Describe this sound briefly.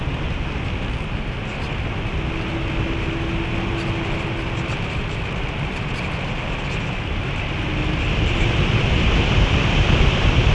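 Airflow rushing over the onboard camera of a radio-controlled glider in flight.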